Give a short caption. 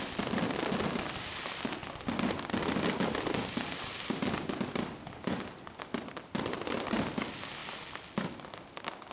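Fireworks display.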